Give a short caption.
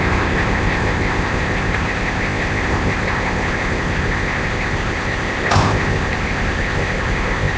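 Ford IDI diesel V8 idling steadily just after a cold start on glow plugs.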